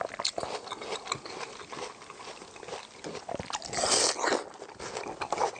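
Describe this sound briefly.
Crunchy bites into watermelon and wet chewing.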